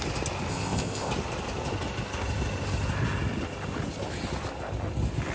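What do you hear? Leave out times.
Snowmobile engine running and being revved, its pitch rising and falling several times.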